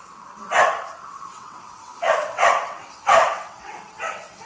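A dog barking: about five short, sharp barks at irregular intervals, the last one fainter.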